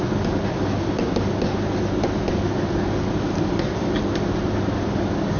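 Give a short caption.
Stylus tapping and scratching on a pen tablet while handwriting: a few faint, irregular ticks over a steady low hum.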